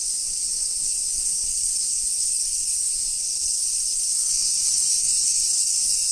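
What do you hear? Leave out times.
A dense chorus of cicadas: a steady, high, unbroken buzz that slowly grows louder.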